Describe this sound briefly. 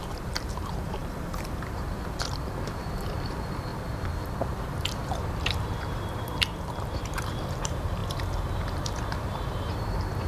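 Close-up eating sounds: chewing and mouth smacking of rice, mixed with fingers picking and scraping rice off a stainless steel plate, heard as many small scattered clicks over a steady low hum.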